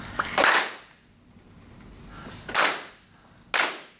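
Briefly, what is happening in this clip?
A group of choir singers clapping in unison, single sharp claps given on the conductor's sign.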